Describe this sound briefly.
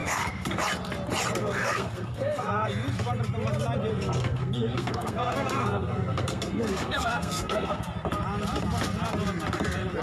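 A knife and cleaver chopping cobia fillets into pieces on a wooden chopping block, with repeated short knocks of the blade into the wood. Steady chatter of voices runs underneath.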